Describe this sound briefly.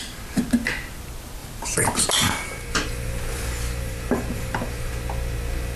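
Light metal clinks and knocks from a new multi-plate clutch drum being handled and slid onto the splined gearbox mainshaft of a 1951 Vincent Rapide. The strikes are scattered and irregular.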